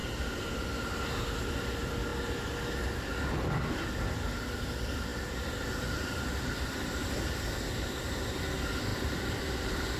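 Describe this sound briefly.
Running noise inside an E531-series unpowered trailer car (SaHa E531) travelling at speed: a steady rumble of wheels on rail that grows slightly louder.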